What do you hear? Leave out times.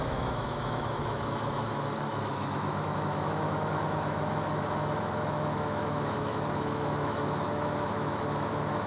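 Holy Stone HS300 quadcopter's motors and propellers buzzing steadily in flight, recorded from a camera on the drone itself.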